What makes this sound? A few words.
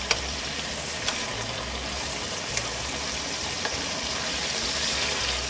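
frying meat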